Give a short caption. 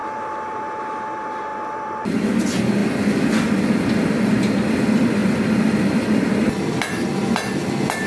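Hand hammer striking a red-hot steel bar on an anvil.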